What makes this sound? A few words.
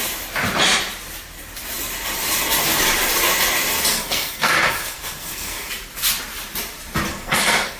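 gym equipment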